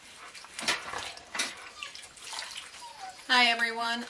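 Crockery being washed by hand in a water-filled basin: a few clinks of dishes and some splashing and sloshing of water. A woman's voice begins near the end.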